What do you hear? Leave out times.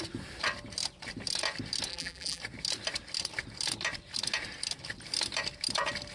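Hand ratchet and socket turning a rusted exhaust manifold bolt.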